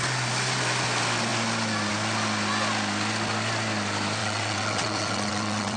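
Tractor engine running hard at steady high revs, its pitch holding almost level with a slight waver.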